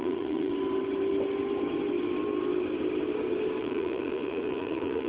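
JR 211 series electric train running, heard from inside a motor car: a steady whine from the traction motors and gearing over wheel and rail noise. The whine rises slowly in pitch as the train gathers speed.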